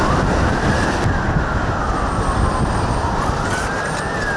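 Wailing siren of a VIP motorcade, sweeping slowly up and down in pitch over loud wind and road rumble.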